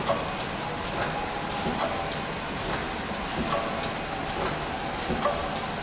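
Yogurt-cup filling and conveyor line running: a steady machine hum with a regular clack about every second as the cups are indexed along.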